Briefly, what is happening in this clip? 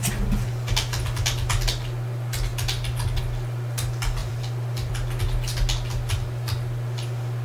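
Typing on a computer keyboard over a steady low hum.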